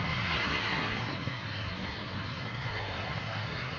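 Boeing 737-800's CFM56 turbofan engines at takeoff power on the runway: a loud, steady jet rumble, with a high fan whine that fades about a second in.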